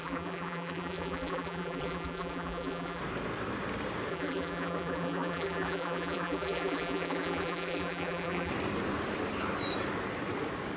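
City street traffic heard from a moving bicycle: steady engine noise from vans, a bus and a work truck close alongside, with a low steady hum. It grows louder, peaking about seven seconds in as the bike passes the vehicles, then eases off.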